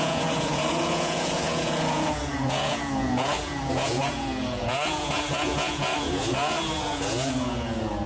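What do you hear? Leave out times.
Yamaha RX100's two-stroke single-cylinder engine revved hard through a loud exhaust.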